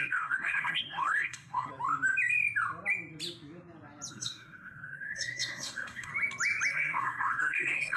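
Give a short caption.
Songbirds singing.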